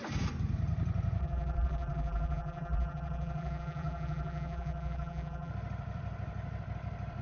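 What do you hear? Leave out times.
Wood-Mizer LT15 portable sawmill's gasoline engine starts abruptly and runs steadily.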